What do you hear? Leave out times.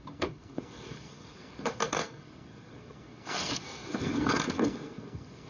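A wooden drawer being worked into its cabinet: short knocks and clicks.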